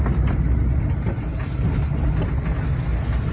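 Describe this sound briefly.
Car interior noise while driving: a steady low rumble of engine and tyres.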